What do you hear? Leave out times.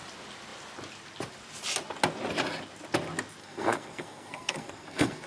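Household objects being handled and moved: irregular knocks and clatters with rustling between them.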